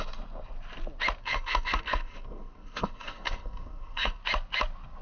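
Airsoft rifle being worked by hand while it fails to shoot: sharp clicks in short bursts of three to five, about four a second, with pauses between the bursts.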